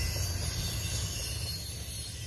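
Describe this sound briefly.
Double-stack container train's well cars rolling past on a curve: a steady low rumble of wheels on rail.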